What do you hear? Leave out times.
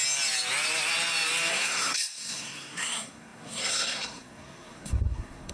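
Cordless drill spinning an abrasive sanding disc against the steel of a knife blade and tang: a steady motor whine over a scratchy grinding hiss.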